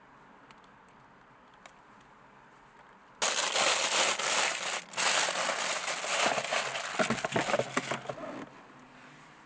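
Clear plastic packaging bag crinkling loudly as a steering-wheel quick-release hub is unwrapped from it. It starts a little over two and a half seconds in, breaks off briefly, and stops about a second before the end.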